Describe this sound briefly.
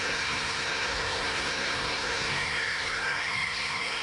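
Handheld electric trim router running as it cuts a hinge mortise into the edge of a wooden door. Its high whine wavers up and down in pitch as it is pushed back and forth through the wood.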